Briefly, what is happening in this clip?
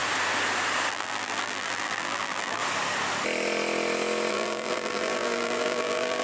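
Uphill traffic, a diesel dump truck's engine among cars and motorcycles, as a steady rumble of noise.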